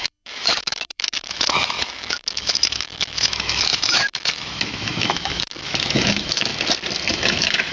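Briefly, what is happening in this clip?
Keys jangling and clicking at a door's deadbolt and knob lock, with clothing rustle and handling noise.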